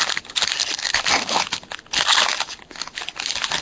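Crinkling and tearing of a Bowman Chrome baseball card pack's wrapper as the pack is opened and its cards are handled: a dense run of irregular crackles.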